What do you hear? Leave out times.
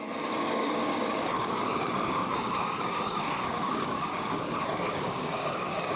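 Propane weed-burner torch running with a steady roar as its flame is played over wooden stair treads to char them.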